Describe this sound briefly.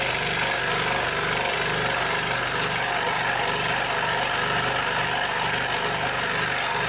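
Electric scroll saw starting up and running steadily, its reciprocating blade cutting 1/8-inch plywood.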